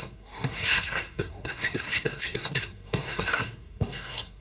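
A utensil stirring pancake batter in a bowl, clinking and scraping against the bowl in irregular strokes as the flour is worked in to get rid of lumps.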